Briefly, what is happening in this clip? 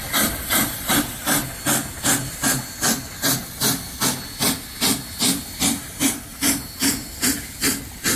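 Durango & Silverton narrow-gauge steam locomotive No. 473, a K-28 2-8-2, working past with a steady, evenly spaced exhaust chuff and a hiss of steam.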